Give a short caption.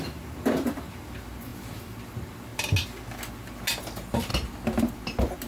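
Clatter of metal battery-charger clamps and tools being handled on a workbench.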